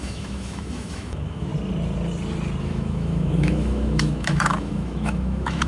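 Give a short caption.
Small cardboard cosmetics box being handled and opened: light taps and clicks.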